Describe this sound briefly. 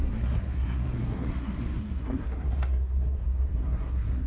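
Mountain bike riding over a dirt trail: steady wind rumble on the microphone with tyre noise, broken by frequent sharp knocks and rattles as the bike hits bumps.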